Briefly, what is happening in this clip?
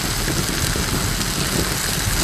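Hot cheese-topped cured meat sizzling as it is laid on the bun, over the steady crackle of a campfire.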